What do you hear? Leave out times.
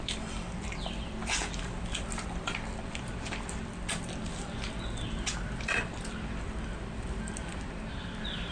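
Wet sucking, chewing and lip-smacking of ripe palmyra (tala) palm fruit pulp being pulled off its fibres by mouth, with scattered sharp mouth clicks.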